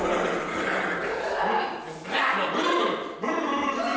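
A man's loud, wordless shouting and cries, with a sharper cry about two and a half seconds in.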